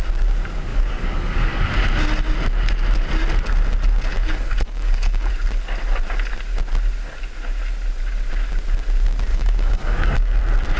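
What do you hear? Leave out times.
Wind buffeting a helmet-mounted GoPro Hero3 microphone, a steady deep rumble, mixed with the noise of mountain bike tyres rolling fast over a dry dirt trail. A few sharp knocks and rattles come as the bike hits bumps.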